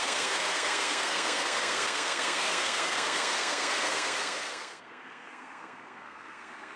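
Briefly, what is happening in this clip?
Water pouring over a weir below sluice gates: a loud, steady rush of falling water.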